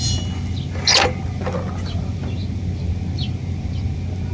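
Steady low hum with faint, short high chirps of small birds now and then, and one short sharp sound about a second in.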